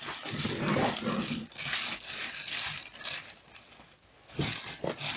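Plastic blister packaging and card backing crinkling and rustling as they are handled and pushed aside, with a sharp knock about a second in.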